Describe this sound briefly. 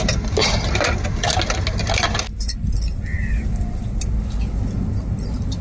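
Stainless steel tiffin containers and their metal lid clips clinking and clacking as they are handled and closed.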